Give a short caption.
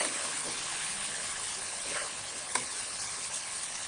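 Sambal sizzling steadily in a wok while a spatula scrapes and knocks against the pan, stirring fried eggplant and tempe through the sauce.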